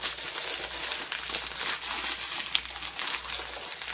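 Crinkling of a plastic bag of roasted seaweed sheets as a spoon is pressed and rubbed hard along its folded crease: a continuous rustle of many small crackles. It is the crisp sheets inside being creased along the fold.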